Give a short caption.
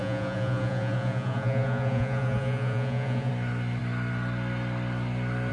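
Engine running at a steady speed, a low even drone with no revving or change in pitch.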